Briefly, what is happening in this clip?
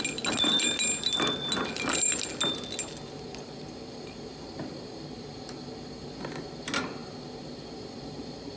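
Small metal bell and chains of a hanging bird-cage toy jingling in repeated bursts, with a few sharper knocks from its wooden and plastic pieces.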